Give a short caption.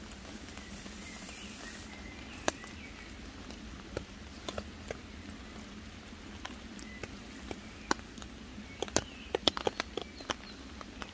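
Rain dripping in woodland: scattered, irregular drops tapping on leaves and fabric, some close and sharp, over a faint steady hiss.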